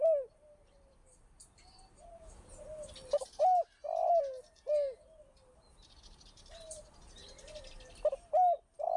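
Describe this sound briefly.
Male spotted dove cooing its advertising call to draw a female.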